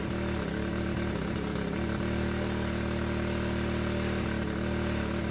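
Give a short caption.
Small engine of a portable power sprayer running steadily, driving the pump under load while water jets from the spray hose.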